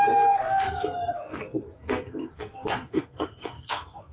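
A rooster crows once in the background: one slightly falling call that ends about a second in. Close-up eating sounds follow, wet chewing and sharp mouth smacks and clicks as fried fish and rice are eaten by hand. The clicks are loudest in the second half.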